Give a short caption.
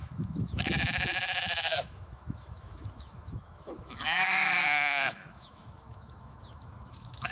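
Sheep bleating, about nine calls from several animals with quiet gaps between.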